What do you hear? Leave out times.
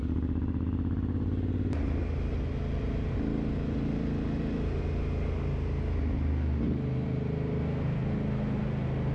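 Adventure motorcycle engine running under way on gravel, its pitch rising and falling with the throttle.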